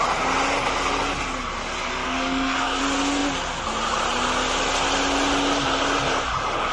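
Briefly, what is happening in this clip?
Ford Falcon sedan doing a burnout: the engine is held at high revs that swing up and down while the spinning rear tyres squeal and skid.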